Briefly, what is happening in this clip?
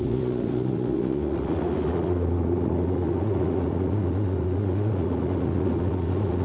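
Cabin sound of a DHC-8 Q400 turboprop's two Pratt & Whitney PW150A engines spooling up to takeoff power.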